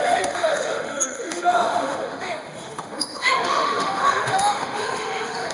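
A basketball bouncing repeatedly on a hardwood gym floor, short sharp bounces that ring in a large hall, with players' voices calling over them.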